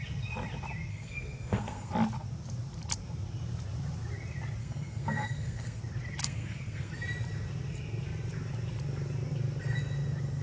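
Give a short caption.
Outdoor ambience: a steady low hum with scattered short, high chirps and a few sharp clicks.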